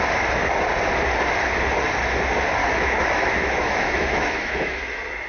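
TCDD YHT high-speed electric train passing close by at speed: a loud, steady rush of air and wheel noise, fading away about four and a half seconds in as the train recedes.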